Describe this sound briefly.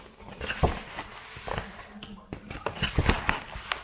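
Paper and plastic packaging of a screen protector kit being handled: irregular rustling and crinkling, with a few sharp taps as small items such as an alcohol prep pad sachet are set down on the tablet.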